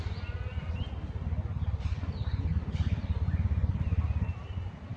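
Several short, thin, high-pitched whimpering cries from a baby macaque, wavering in pitch, over a steady low rumble.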